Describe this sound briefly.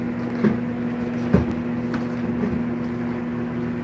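A steady electrical hum, like a running kitchen appliance.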